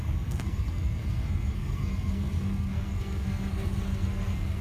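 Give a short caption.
Steady low rumble of an airliner cabin as the jet rolls along the ground after landing: engine and rolling noise.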